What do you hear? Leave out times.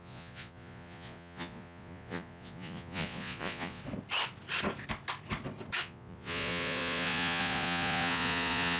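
Handheld electric drill with a twist bit drilling through the top of a square steel tube held in a bar clamp.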